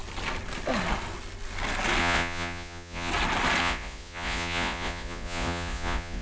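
Reflective foil insulation sheeting crinkling and rustling as it is handled and moved about, loudest about two and three and a half seconds in.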